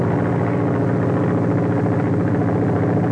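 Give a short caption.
Propeller airplane engine droning steadily in flight.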